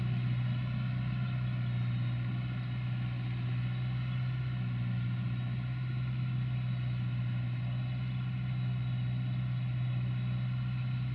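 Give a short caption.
Diesel engines of a John Deere 5090M and a Fiat 1380 DT tractor running steadily under heavy load, each pulling a reversible plough through wet, muddy soil.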